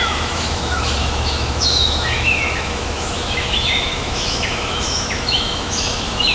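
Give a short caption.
Songbirds singing in a forest, many short chirps over a faint background.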